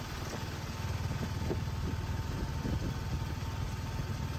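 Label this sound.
vehicle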